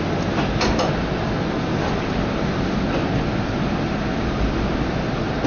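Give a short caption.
Kominato Railway KiHa 200 diesel railcar heard from inside the cab while running: a steady engine and wheel-on-rail rumble, with irregular sharp clicks and knocks scattered through it.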